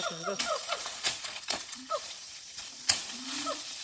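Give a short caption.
Several forest birds calling together.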